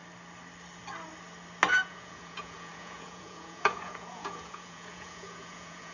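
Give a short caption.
Metal slotted spoon scraping and knocking against a stainless steel pan, about a dozen irregular clacks, as sautéing vegetables are stirred, over a steady faint sizzle.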